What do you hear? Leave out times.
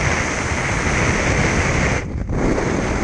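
Heavy wind noise on a skydiver's helmet-camera microphone in freefall, a steady rushing low rumble.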